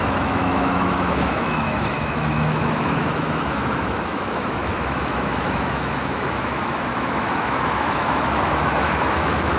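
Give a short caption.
Hong Kong double-decker tram running along its street track, its steady rail and motor noise mixed with heavy road traffic, including double-decker buses and cars passing alongside, which swells in low rumbles now and then.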